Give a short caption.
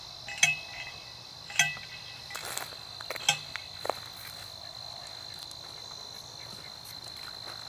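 Insects trilling steadily at one high pitch in the grass.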